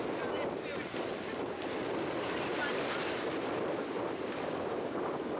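Steady wind and small waves washing onto a sandy beach, with wind buffeting the microphone; faint voices in the background.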